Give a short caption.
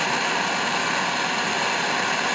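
Handheld gas torch running at full flame with a loud, steady hiss as it heats a silver nugget to melting.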